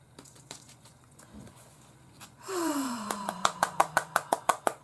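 A woman's long, breathy groan that falls in pitch and is held, about halfway through: an exasperated reaction to a crafting mistake. It is overlapped by a quick, even run of light clicks, about six a second, that lasts to the end.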